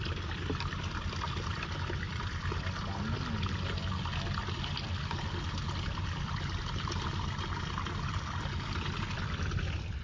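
Steady trickling, splashing water with a low rumble underneath. The water sound thins out about nine and a half seconds in, and a few short knocks follow near the end.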